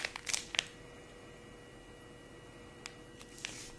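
Clear plastic bag crinkling as it is handled and opened during the first second, then quiet room tone with a few faint crackles near the end.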